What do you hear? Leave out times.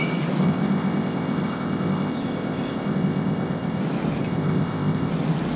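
Steady low outdoor background rumble with a faint hiss.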